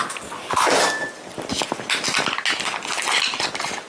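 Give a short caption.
Kitchen handling sounds: utensils clinking and knocking against a stainless steel mixing bowl and a wooden worktop, in many short knocks.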